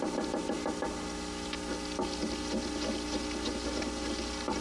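Chef's knife chopping green pepper on a wooden butcher-block cutting board: a fast run of knife strikes, about seven a second, in the first second, then a few single chops spread out over the rest.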